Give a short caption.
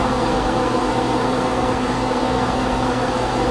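Steady machine hum with several even tones, unchanging throughout, like a fan or small motor running on the bench.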